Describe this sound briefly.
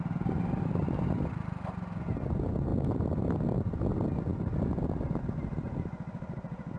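Royal Enfield Bullet's single-cylinder engine running steadily with an even, rapid beat.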